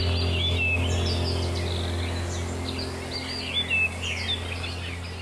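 Background ambient soundtrack of birds chirping over a low steady drone, the whole fading out gradually.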